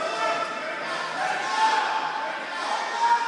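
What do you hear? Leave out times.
Several voices shouting over one another, echoing in a gym hall.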